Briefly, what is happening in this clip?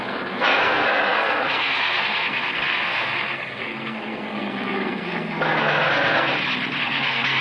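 Wartime air-combat soundtrack: aircraft engines droning with falling pitch, under long bursts of gunfire that start suddenly a few times.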